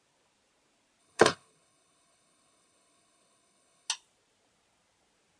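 Two short, sharp clicks, about a second and a half apart from the start and then near four seconds in; the first is louder and deeper than the second.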